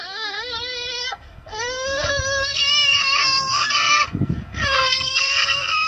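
Toddler crying in long, wavering wails: the end of one cry, then two more with short breaths between.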